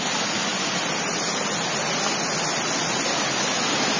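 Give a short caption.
Small waterfall pouring over a stone weir into a shallow rocky stream.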